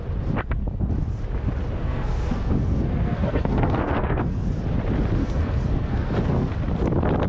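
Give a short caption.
Wind buffeting the camera's microphone on a fast downhill mountain-bike run, with the tyres rolling over a dirt track and the bike clattering over bumps in many short knocks.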